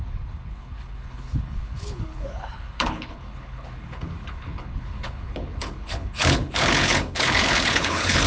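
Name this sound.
power driver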